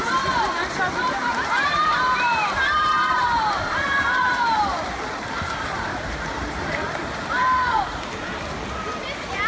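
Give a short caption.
Spectators shouting encouragement at a freestyle swim race over a steady wash of splashing water.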